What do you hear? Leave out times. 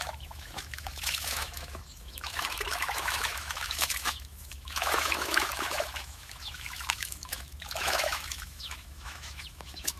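Muddy floodwater sloshing, splashing and trickling in irregular bursts as a long wooden pole is worked into a clogged culvert pipe, over a steady low rumble.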